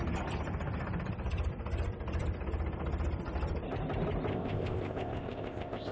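Engine running with a fast, even chugging. About three and a half seconds in, the sound changes: the low rumble drops away and a higher buzz comes in.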